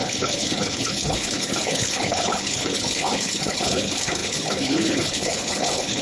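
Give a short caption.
Aquarium water running and bubbling, the steady noise of the tank's filtration.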